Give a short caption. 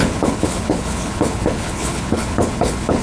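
Dry-erase marker writing on a whiteboard.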